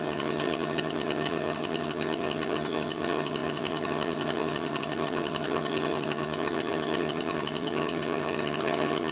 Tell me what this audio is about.
Sound effects > Other mechanisms, engines, machines
Worn-out two-stroke chainsaw starting, idling and free-revving. (HQ VERSION)
An old-ish two-stroke chainsaw starting, free-revving, idling, etc. The sound came out bad in my opinion, i did not realise the muffler was pointing at the microphone and so each combustion caused audio dropouts. I can not re-record the saw as while troubleshooting it after recording the connecting rod gave out. This is the processed, HQ version. There is also an unprocessed version.
chainsaw, engine, idle, motor, rev, saw, start, two-cycle, two-stroke, twostroke